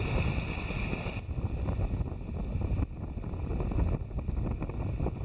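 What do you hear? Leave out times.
Ocean surf breaking and washing over intertidal rocks, a steady roar of water.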